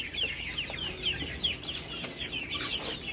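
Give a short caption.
Poultry flock of ducks, Muscovy ducks and chickens at feed, with constant rapid high-pitched peeping and clucking.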